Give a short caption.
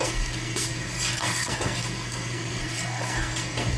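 A few sharp knocks and clatters of kitchen things being handled and set down on a counter, over a steady low hum.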